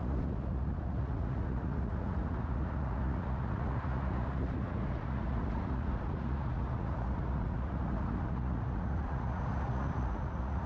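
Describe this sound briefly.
Steady low rumble of a car driving on a city road: tyre and engine noise, even throughout with no distinct events.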